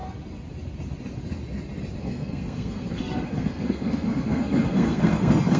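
A freight train's horn cuts off just after the start. Then tank cars roll past with a rumble and wheel clatter on the rails that grows steadily louder toward the end.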